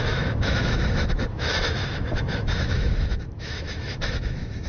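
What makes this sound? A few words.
breathing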